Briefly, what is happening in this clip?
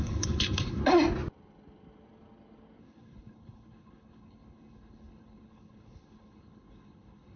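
A printer's faint steady hum.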